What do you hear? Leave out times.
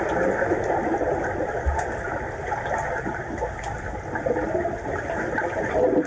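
Underwater swimming-pool sound picked up by a submerged camera: a steady rushing, churning water noise, with a few faint clicks.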